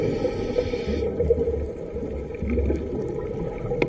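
Underwater sound of a scuba diver's regulator heard through a camera housing: a hiss of inhaled air that stops about a second in, then low, muffled bubbling and rumbling.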